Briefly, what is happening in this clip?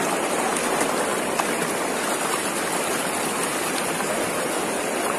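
A shallow, fast river running over rocks: a steady rush of rapids.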